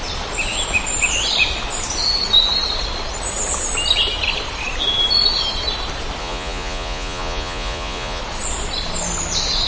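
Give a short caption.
Outdoor ambience of birds chirping in short, scattered calls over a steady background hiss.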